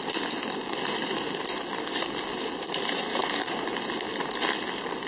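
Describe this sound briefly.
Dry grass and forest litter crackling and sizzling as a drip torch sets it alight for a backburn, with many sharp snaps scattered throughout.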